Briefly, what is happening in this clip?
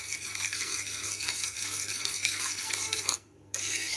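Wire whisk beating a thick milk-and-starch custard cream in a stainless steel pot, with rapid, even scraping strokes against the pot.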